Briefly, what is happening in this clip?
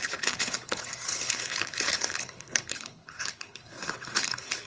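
Cardboard and plastic packaging being torn open and crinkled by hand: irregular rustling, tearing and crackling that comes and goes as the box, a plastic pouch and a paper carton are handled.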